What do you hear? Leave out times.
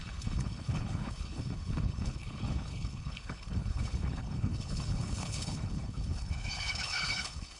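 Wind buffeting a helmet-mounted action camera's microphone while a mountain bike's tyres run over loose gravel and rock, with frequent knocks and rattles from the bike.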